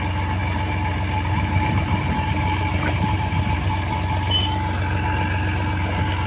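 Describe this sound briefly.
HMT farm tractor's diesel engine running steadily while the tractor sits bogged in mud.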